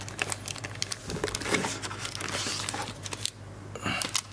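Board-game pieces and cardboard being rummaged through by hand in the game box's compartments: irregular rustling with many light clicks and knocks.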